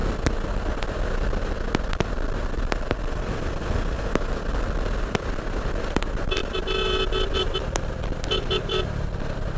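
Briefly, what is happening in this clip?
Bajaj Dominar 400 motorcycle riding at road speed: wind noise on the rider's microphone over the engine's running note.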